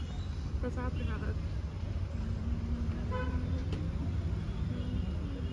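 Street traffic rumbling steadily, with a vehicle horn sounding in held tones around the middle.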